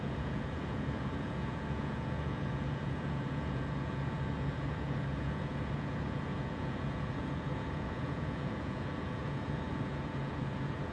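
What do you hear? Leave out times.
A compressor running steadily: a constant hum with a few fixed tones over an even whir, with no change in pitch or level.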